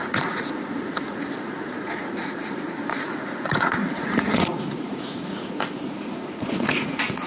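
Drawing strokes on paper: short, scratchy strokes of a drawing tool in irregular clusters, the loudest around three and a half to four and a half seconds in.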